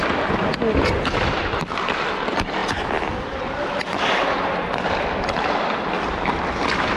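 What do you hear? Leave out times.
Ice hockey practice on the rink: skate blades scraping and carving the ice, with frequent sharp clacks of sticks hitting pucks and pucks striking the boards, echoing in the arena, under players' voices.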